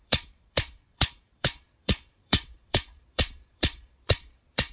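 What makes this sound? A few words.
hammer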